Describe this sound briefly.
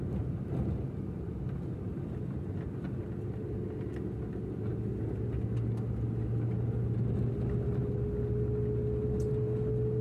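A vehicle's engine running steadily with tyre and road noise, heard from inside the moving vehicle on a dirt track.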